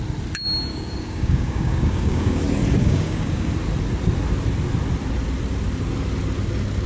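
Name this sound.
bicycle bell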